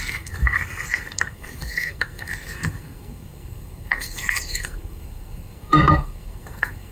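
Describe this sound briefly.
Small plastic cup of fine silver glitter handled and tipped over a glass bowl: light crackling and rustling in spells.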